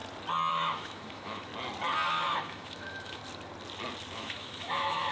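A farmyard animal calling three times, each call a short drawn-out pitched cry, the second one longest.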